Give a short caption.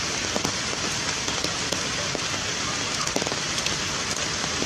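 A steady, even rushing hiss like heavy rain, unchanged in level throughout, with a few faint, short high squeaks.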